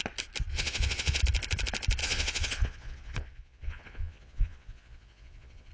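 Paintball marker firing: three single shots, then a rapid string of shots for about two seconds, and one more lone shot about three seconds in. A few dull thumps follow.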